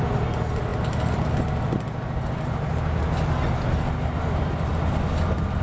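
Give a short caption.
Scania N94UB Omnidekka double-decker bus heard from inside the passenger saloon while driving: a steady low engine drone with tyre and road noise and cabin rattles.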